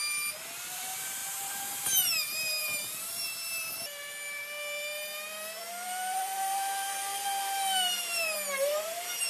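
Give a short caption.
Electric plunge router running at high speed and cutting along a wooden frame, a high whine whose pitch sags repeatedly as the bit bites into the wood and recovers as the load eases.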